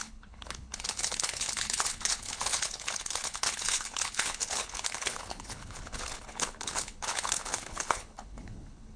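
Clear plastic wrapping crinkling and rustling as a small keychain is worked out of its sealed bag by hand, with a couple of brief pauses.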